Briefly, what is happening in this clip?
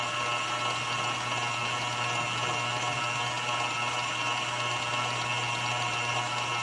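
Commercial planetary stand mixer running steadily, its whisk beating egg whites into meringue: a constant motor hum with a steady whine above it.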